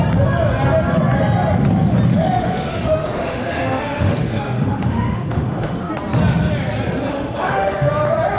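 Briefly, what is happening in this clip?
Basketball being dribbled on a hardwood gym floor, the bounces echoing, amid continuous voices of players, coaches and spectators in a large gym.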